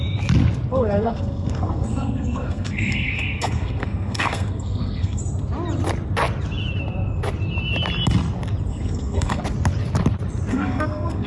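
A ball bouncing on asphalt: several scattered sharp knocks, the loudest about three-quarters through, with birds chirping in between.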